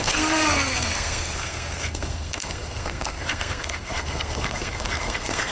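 Light clicks of a baitcasting rod and reel being handled, with one sharp click about two and a half seconds in, over a low steady rumble. A short falling tone sounds just after the start.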